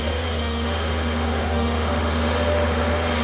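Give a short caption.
Case IH tractor's diesel engine running steadily as it tows a forage trailer along a farm track and into the field.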